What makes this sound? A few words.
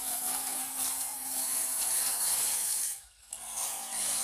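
wood lathe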